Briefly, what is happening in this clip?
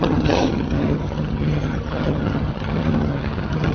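Orbea Rallon full-suspension mountain bike rolling along a rutted dirt track, with steady tyre and ride noise, wind on the microphone, and a few sharp knocks and rattles from the bike over bumps.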